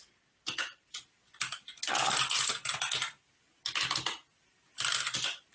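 Typing on a computer keyboard: several quick bursts of keystrokes separated by short pauses.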